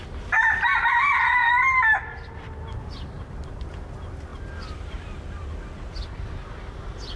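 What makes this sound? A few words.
rooster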